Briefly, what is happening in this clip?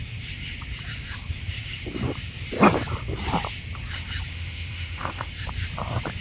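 A group of raccoons feeding close to the microphone: short, irregular sounds of eating and jostling.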